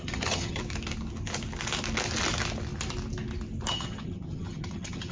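Foil snack-chip bags crinkling and rustling as they are picked up and handled, in irregular crackles.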